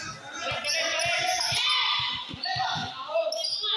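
A basketball being dribbled on a concrete court, with repeated irregular bounces, under players' raised voices that are loudest in the middle.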